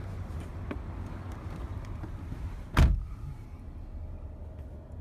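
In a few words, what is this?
car door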